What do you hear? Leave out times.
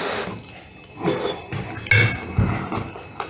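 Metal fork clinking and scraping against a ceramic plate of pasta.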